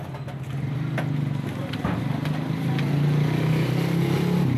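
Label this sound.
engine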